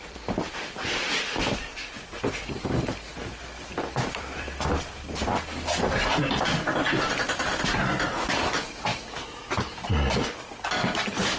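Irregular knocks, clicks and rustles of a handheld phone being carried while someone walks through the house.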